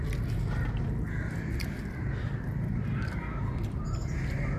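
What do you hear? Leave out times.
Crows cawing again and again in the background, with scattered small clicks throughout.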